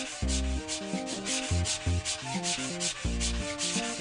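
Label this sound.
sponge scrubbing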